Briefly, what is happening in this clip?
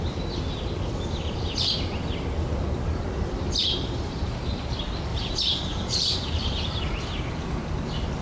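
Outdoor summer ambience.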